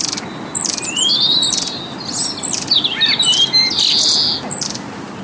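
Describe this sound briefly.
Birds chirping and singing: a busy mix of many short, high chirps and brief trills, over a faint steady background hiss.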